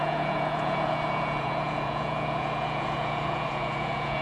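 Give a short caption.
Antonov An-225 Mriya's six D-18T turbofans running at taxi power: a steady, many-toned whine over a hum.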